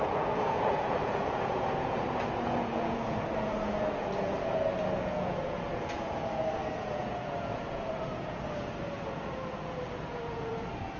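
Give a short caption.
Interior running sound of a Nagoya Municipal Subway 3050-series train, with its VVVF inverter traction motors whining and falling steadily in pitch as the train slows, and the rumble of the running gear fading.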